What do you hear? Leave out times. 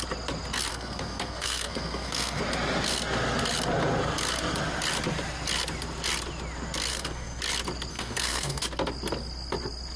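Hand ratchet with a 10 mm socket on a 6-inch extension, clicking in quick bursts of strokes as it backs out bolts of the lower air cleaner housing.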